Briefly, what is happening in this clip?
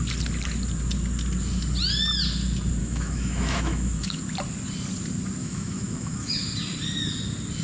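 An animal calling with short, arched, whistle-like notes.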